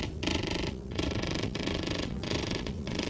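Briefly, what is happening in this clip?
Inside a moving Scania N230UD Alexander Dennis Enviro 400 double-decker bus, heard from the upper deck: the body and fittings creaking and rattling over a steady engine drone.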